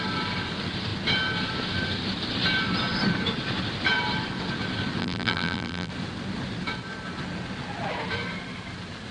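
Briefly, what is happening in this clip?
A train running on rails.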